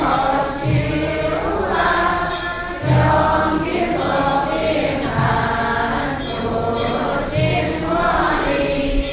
Taipei, Taiwan - Chant Buddhist scriptures
Taipei City, Taiwan